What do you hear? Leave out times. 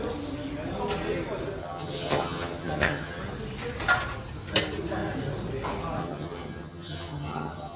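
Indistinct chatter of several people in a busy room.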